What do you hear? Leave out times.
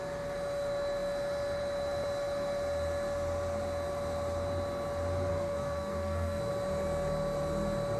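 Paint spray gun running steadily as a motorcycle frame is sprayed: a constant motor whine under a hiss of air.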